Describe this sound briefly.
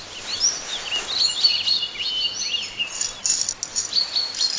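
Small birds chirping and trilling in woodland, many short quick calls overlapping over a faint outdoor background.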